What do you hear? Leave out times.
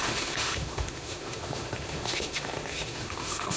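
Pages of a hardback picture book being turned and handled.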